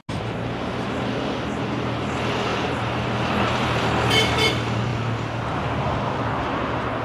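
Road traffic: a car going by on the street, its engine and tyre noise starting abruptly, swelling to a peak around the middle and easing off. A brief high chirp sounds about four and a half seconds in.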